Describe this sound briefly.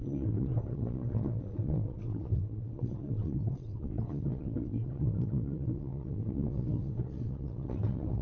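Long Island Rail Road commuter train running on the rails, heard from inside the car as a steady low rumble.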